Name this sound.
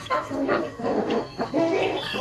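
rooster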